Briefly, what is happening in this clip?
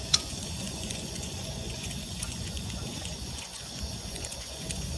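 Oxy-acetylene torch flame hissing steadily as it is held on a copper tube long enough to overheat it.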